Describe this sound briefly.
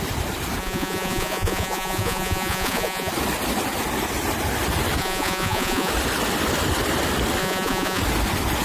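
Water pouring steadily down an apartment complex's artificial rock waterfall into its pond, a continuous even rush of falling water.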